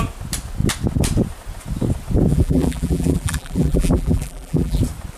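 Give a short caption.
Footsteps and scuffs of a person climbing down off stone blocks and walking over rocky, gravelly ground, with sharp clicks of shoes on stone and uneven low rumbles of wind on the microphone.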